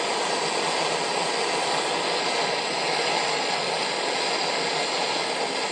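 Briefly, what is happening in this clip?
Gas blowtorch burning with a steady hiss as it heats soft-soldered bronze half-shell bearings to melt the solder and separate them.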